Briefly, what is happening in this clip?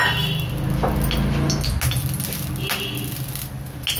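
Several sharp metal clinks of kitchenware against an aluminium kadhai as cooking oil is added to it.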